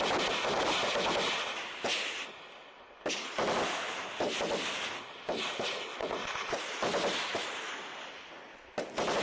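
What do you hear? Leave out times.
Sustained heavy gunfire: many rapid shots packed into long, dense runs.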